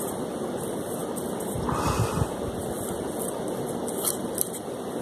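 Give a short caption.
Steady faint hiss of a quiet room, broken by a few soft handling rustles and light knocks.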